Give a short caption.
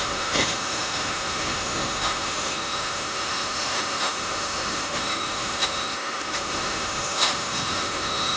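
DeWalt scroll saw cutting a thick black walnut board, its fine blade rasping steadily through the wood.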